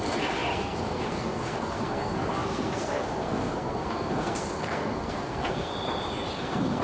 cathedrale de cadiz, en el bajo
cathedrale de cadiz, bajo, Kathedrale, Grabkammern, andalucia, schritte, flüstern